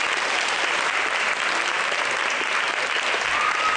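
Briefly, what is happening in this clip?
Audience applauding: steady, dense clapping.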